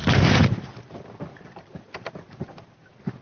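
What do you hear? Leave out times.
Hands working small parts and tools on an outboard motor.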